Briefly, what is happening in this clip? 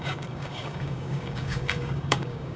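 Scattered light clicks and ticks from a just-cooked Jiffy Pop foil pan on its trivet.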